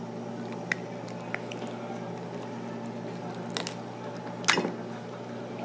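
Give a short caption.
Sauce-coated tiger prawn being pulled apart by hand: wet squelching of shell and flesh, with a few sharp cracks, over a steady low hum.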